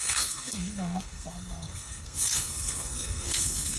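Nylon cast-net mesh being gathered and looped over the arm, giving a few short, sharp rustling swishes, with a faint murmur of a man's voice about a second in.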